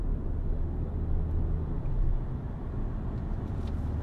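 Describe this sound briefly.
BMW X1 xDrive20d's 2.0-litre four-cylinder diesel car on the move, a steady low rumble of engine and road noise.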